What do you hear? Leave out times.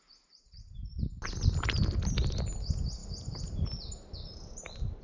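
A songbird sings a run of short, high, repeated falling notes, over and over.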